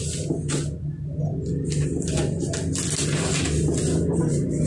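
A paper sewing pattern rustling and crinkling in a series of short rustles as it is smoothed flat and pinned onto dress fabric, over a faint low steady hum.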